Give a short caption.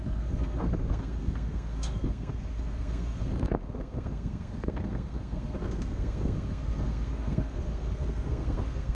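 Wind buffeting the microphone over the low running of a Jeep Wrangler crawling closer over rock and stopping.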